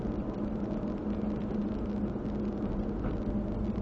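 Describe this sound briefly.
Car being driven, heard from inside: a steady engine hum and road noise.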